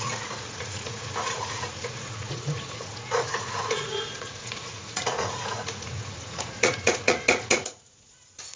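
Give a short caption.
Sliced onions frying and sizzling in oil in a pressure cooker, stirred and scraped with a steel spatula.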